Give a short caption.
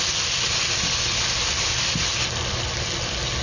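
Beef strips and sliced onions sizzling in a frying pan while being stirred with a wooden spoon, with small scattered clicks of the spoon against the pan.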